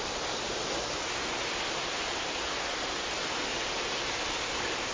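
Steady hiss and splash of water pouring from a pipe into a fish-breeding vat.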